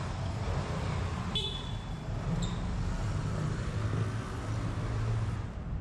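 Vespa scooter underway, a steady low rumble of engine and wind. A short high horn toot sounds about one and a half seconds in, and a second, briefer toot about a second later.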